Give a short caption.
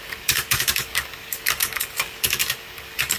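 Fast typing on a mechanical keyboard with round, typewriter-style keycaps.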